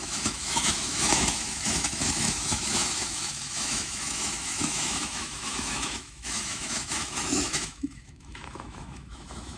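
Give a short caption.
Clear plastic shower cap crinkling and rustling as it is pulled over hair and adjusted.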